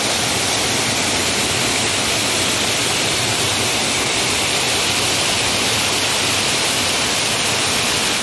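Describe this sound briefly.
Rocky forest stream rushing over a small cascade.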